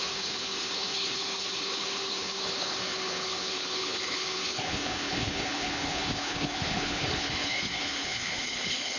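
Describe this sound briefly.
Belt grinder running while a hardened San-Mai Damascus steel knife blade is ground against the belt: a steady grinding hiss with a high whine.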